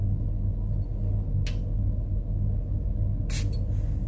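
Perfume atomizer spraying in short hisses, a brief one near the middle and a stronger one near the end, over a steady low hum.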